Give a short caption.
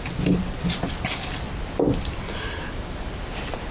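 Heavy steel parts of a manual pipe bender being handled and fitted together.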